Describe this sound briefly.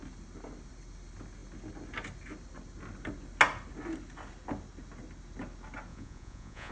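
Irregular clicks, knocks and rustling of HID kit wiring and plastic parts being handled in a Porsche Boxster 986's headlight housing bay.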